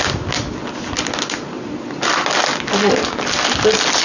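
Packaging crinkling as a package of natural cellulose sponges is handled: a short rustle near the start and a longer one a little past halfway.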